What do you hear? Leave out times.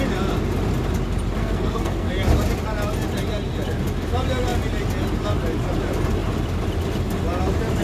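Steady engine and road rumble inside a heavy vehicle's cab while it drives.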